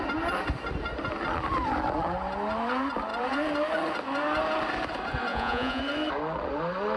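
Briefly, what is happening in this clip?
Audi Sport Quattro rally car's turbocharged inline-five engine revving hard, its pitch climbing and dropping again and again through gear changes as it accelerates past.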